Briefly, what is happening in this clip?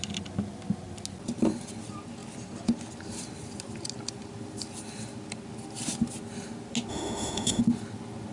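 Small sharp metallic clicks and taps of a precision screwdriver on the tiny screws and metal shield plates inside an opened iPhone 6, coming irregularly over a faint steady hum.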